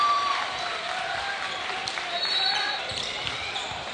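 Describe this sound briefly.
Basketball game sound on a hardwood gym court: a ball being dribbled, sneakers squeaking, and players and spectators calling out.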